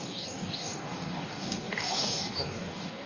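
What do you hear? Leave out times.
Outdoor lakeside background with small birds chirping in short, high rising and falling calls.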